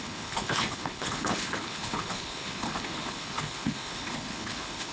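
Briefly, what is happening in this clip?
Kittens scuffling on the floor and batting at a piece of paper: soft, scattered taps and rustles at an irregular pace.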